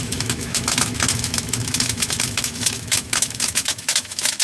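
Firewood crackling in a hot-tent wood stove: a run of sharp, irregular snaps and pops, over a low steady rumble that fades near the end.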